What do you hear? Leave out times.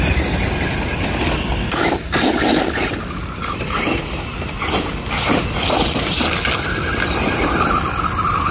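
Electric RC truck with a brushless motor driving hard over loose gravel: the motor whines in surges as the throttle comes on and off, with the tyres scraping and spraying stones.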